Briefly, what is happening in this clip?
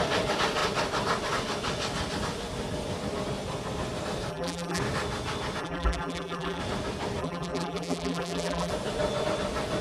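A narrow-gauge Shay geared steam locomotive hauling open passenger cars up a grade, heard from aboard the train: steady running noise with steam hiss.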